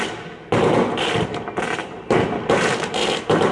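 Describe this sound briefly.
Fireworks going off in a dense, continuous crackling barrage.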